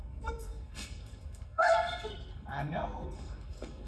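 German Shepherd giving one loud, sharp bark about two seconds in, then a shorter pitched sound that falls in pitch a second later.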